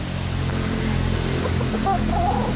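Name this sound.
rooster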